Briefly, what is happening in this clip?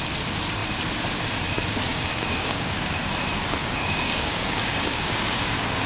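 Street traffic on a wet road in the rain.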